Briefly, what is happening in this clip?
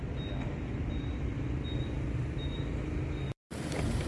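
Steady low rumble of motor traffic.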